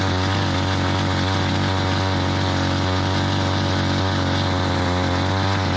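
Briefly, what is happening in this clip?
Gas-powered ice auger engine running steadily under load while its bit drills down through lake ice.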